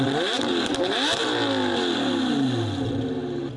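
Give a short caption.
Audi R8 GT's V10 engine, with a titanium valved exhaust and free-flow equal-length headers, idling high just after starting.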